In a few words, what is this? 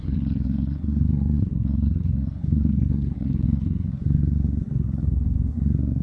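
cat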